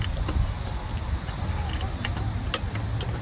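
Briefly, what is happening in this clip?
Unsteady low rumble of wind and handling noise on a handheld phone microphone carried while walking, with a few light sharp ticks.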